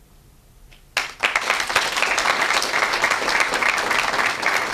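Audience applauding, breaking out suddenly just over half a second in as dense, fast clapping.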